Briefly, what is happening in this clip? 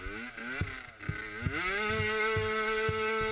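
Dirt bike engine revving up and down as it is ridden over rough ground, with knocks and clatter from the bike.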